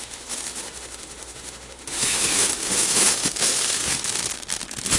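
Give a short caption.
Vinyl cat play tunnel rustling and crinkling in quick scratchy strokes as it is jostled.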